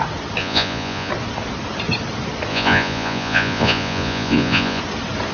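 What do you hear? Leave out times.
Scattered light clinks and taps of cutlery on china plates as people eat at a table, irregularly spaced, over the steady hiss of an old film soundtrack.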